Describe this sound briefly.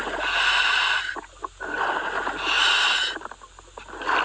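Scuba diver breathing underwater through a regulator.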